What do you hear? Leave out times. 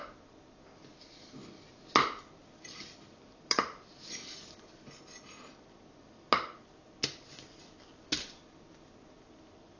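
Thin metal spatula sawing up and down around the inside of an aluminium chiffon cake tube pan to release the cake: soft scraping rasps and a series of sharp metallic clinks as the blade knocks against the pan's centre tube and wall.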